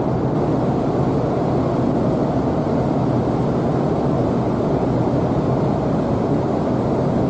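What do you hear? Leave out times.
Steady low rumble of the Shin Nihonkai ferry Hamanasu's engines mixed with the rush of water churned white by its propellers alongside the quay as the ship gets under way.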